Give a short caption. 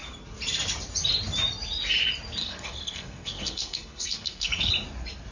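Small cage finches chirping and twittering in quick, irregular runs of short high notes.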